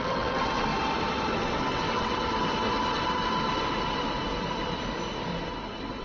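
Steady hum and rumble of factory machinery, with a few held tones over it.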